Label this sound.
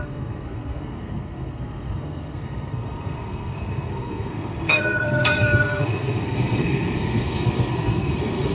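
streetcar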